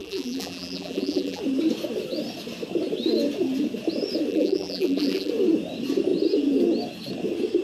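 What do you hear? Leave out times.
Domestic pigeons cooing continuously in many overlapping coos, with high chirping notes above them.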